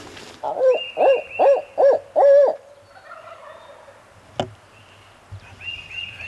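A loud series of five barred-owl-style hoots, each rising and falling, close at hand: an owl locator call used to make gobblers answer. A wild turkey gobbles faintly in the distance, overlapping the first hoots and again near the end.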